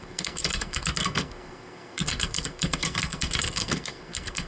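Typing on a computer keyboard: runs of quick keystrokes, a brief pause about two seconds in, then a denser run.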